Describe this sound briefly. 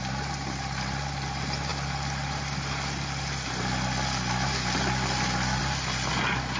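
JCB 3DX backhoe loader's diesel engine running under load as its front bucket pushes and spreads loose stones, with the scrape and clatter of rock underneath.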